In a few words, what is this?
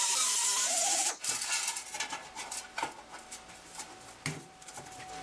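power tool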